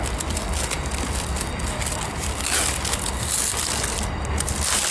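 Paper wrapping torn and crinkled by hand as a wrapped book is unwrapped: a few rustling tears, the loudest near the end, over a steady low rumble.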